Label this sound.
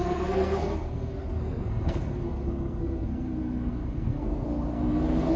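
car engine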